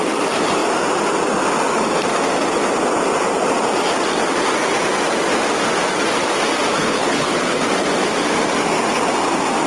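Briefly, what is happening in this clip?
Steady rushing of sea surf breaking on a rocky shore.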